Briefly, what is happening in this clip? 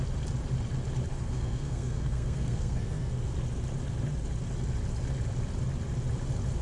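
Battered shrimp sizzling in the hot oil of an electric deep fryer, with a few faint crackles, over a steady low hum.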